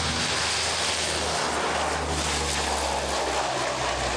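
C-130H Hercules transport taking off and passing low, its four Allison T56 turboprop engines running at a steady low propeller hum over a broad rush of engine and air noise.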